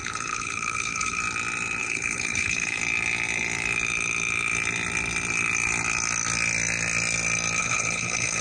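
Refrigeration vacuum pump running steadily, pulling a vacuum on a mini split's copper refrigerant lines.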